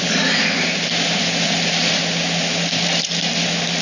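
Many Bible pages being leafed through at once, a steady papery rustle from a congregation finding a passage.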